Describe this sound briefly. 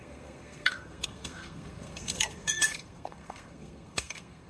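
Hand hammer striking red-hot leaf-spring steel on an anvil: single blows at uneven intervals.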